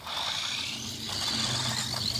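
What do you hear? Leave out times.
Toy RC monster truck driving.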